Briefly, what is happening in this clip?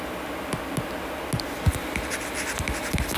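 A stylus tapping and scratching on a tablet screen during handwriting: a series of faint, irregularly spaced clicks.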